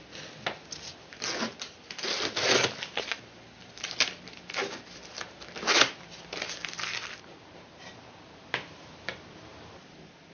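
Blue painter's tape being peeled off a plywood piece and crumpled, in irregular tearing and crinkling bursts. Then two light knocks as the thin plywood pieces are handled on the bench.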